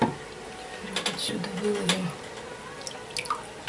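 Water dripping and splashing softly as a hand works inside a glass aquarium, with a few short sharp clicks.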